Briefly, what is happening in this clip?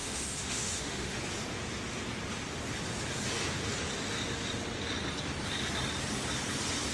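Freight train boxcars rolling past on a curve: a steady rumble and rattle of steel wheels on the rails, with a faint high squeal of wheel flanges at times.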